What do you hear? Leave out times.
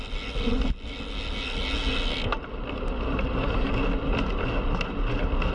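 Steady wind rushing and buffeting over a camera microphone on a road bike ridden at speed.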